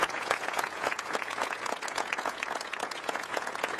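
Crowd applauding: many hands clapping in a dense, steady patter that holds at a constant level.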